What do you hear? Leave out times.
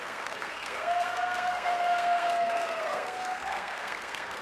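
Audience applauding after a line in a speech.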